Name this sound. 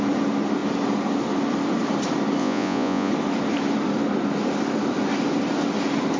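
fire hose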